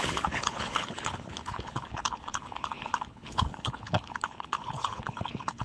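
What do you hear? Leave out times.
Small dog eating from a plastic bowl: a fast, steady run of crunching and clicking as it chews and its mouth works against the bowl.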